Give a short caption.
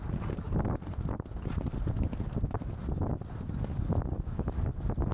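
Heavy wind buffeting on the microphone of a camera mounted on a galloping racehorse, over the uneven thud of its hooves on turf.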